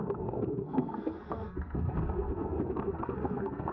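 Dense underwater bubbling and crackling, heard through an underwater camera housing beneath a boat's hull.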